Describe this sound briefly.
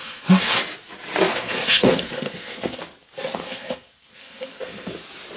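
Cardboard boxes being handled and rummaged through: cardboard and paper rustling and scraping, with several sharp knocks and thumps.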